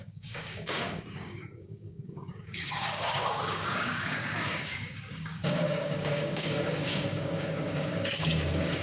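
Water running into a container, beginning about two and a half seconds in after a few faint clicks and going on steadily.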